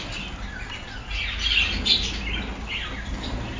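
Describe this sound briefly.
Caged budgerigars chirping and chattering in short, scattered calls, with wing flutters and several sharp clicks.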